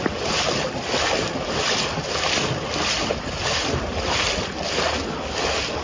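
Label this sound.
rain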